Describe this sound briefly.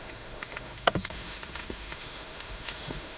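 A steady high-pitched insect drone over faint scrapes and ticks of a knife working on vegetables.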